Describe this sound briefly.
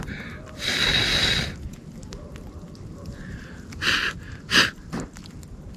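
A person blowing on a wood campfire's embers to fan the flames.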